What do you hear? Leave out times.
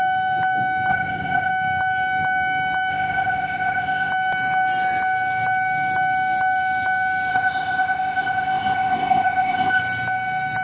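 Railway level-crossing warning alarm sounding one continuous steady tone, over the noise of motorcycles and cars passing across the crossing on a wet road.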